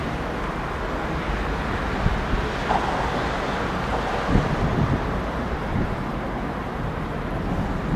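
A train running past: a steady rumbling rush of wheels on track, with wind on the microphone and a few light knocks near the middle.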